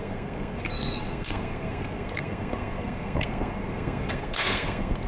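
A few light clicks and knocks from a spoon and kitchen utensils being handled, over steady low background noise, with a short, sharper clatter about four and a half seconds in.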